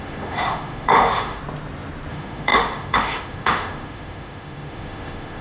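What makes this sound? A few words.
spoon and bowl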